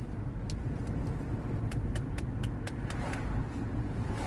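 Car cabin noise while driving on the road: a steady low rumble of tyres and engine, with a scatter of light sharp ticks in the middle.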